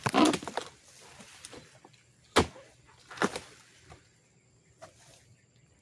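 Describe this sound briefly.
Long-pole harvesting chisel chopping at an oil palm's frond bases and fruit-bunch stalk: about half a dozen sharp, irregular chops, some with a short rustle after them.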